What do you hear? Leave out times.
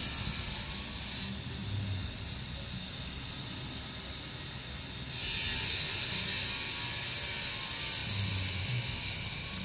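Outdoor ambience.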